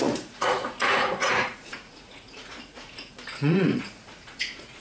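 Fork scraping and clinking on a white plate as food is cut and picked up: a few sharp scrapes in the first two seconds, the loudest about a second in, and a light click later.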